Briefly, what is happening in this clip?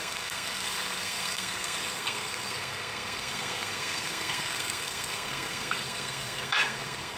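New York strip steak sizzling steadily and faintly on a hot Blackstone flat-top griddle.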